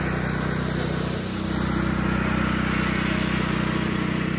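Honda GX120 single-cylinder four-stroke engine on a California Trimmer 20-inch, 7-blade reel mower running steadily under load while mowing grass.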